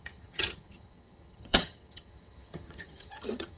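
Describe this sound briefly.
Clear plastic CD jewel case being handled on a wooden table: a series of separate sharp plastic clicks and taps.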